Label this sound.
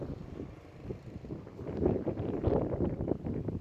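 vehicle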